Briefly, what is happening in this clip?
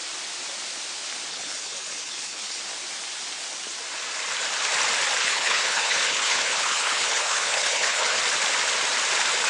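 Steady rushing of running water, an even hiss with no distinct drops or splashes.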